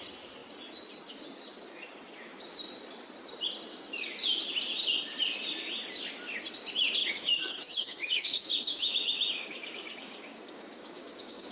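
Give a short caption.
Birds singing.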